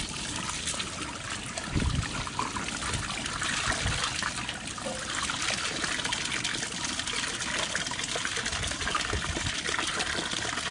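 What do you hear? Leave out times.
Water from a tap running steadily into a large metal basin.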